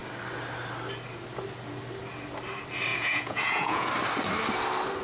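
A baby's breathing and snuffling close to the microphone: faint at first, then a breathy rush that swells about three seconds in and fades out a little after five, with a small click in the middle of it.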